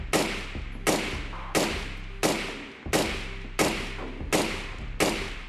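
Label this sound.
rifle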